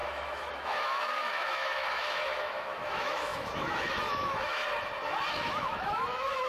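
Formula One car's 2.4-litre V8 engine revving hard, its pitch rising and falling again and again as it runs along the street, over crowd and voice noise.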